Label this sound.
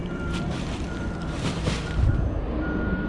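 warning beeper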